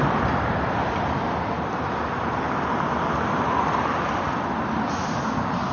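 Tanker lorry's diesel engine running as the lorry pulls out, with a brief hiss about five seconds in.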